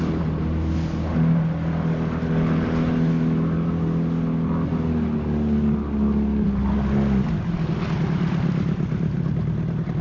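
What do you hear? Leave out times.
A boat's outboard motor running steadily under way on a trolling pass.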